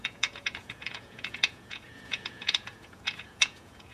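Irregular light metallic clicks and clinks of hand tools and a bolt being handled, a few with a brief ringing tone.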